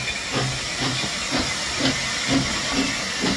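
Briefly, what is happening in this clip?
Steam locomotive.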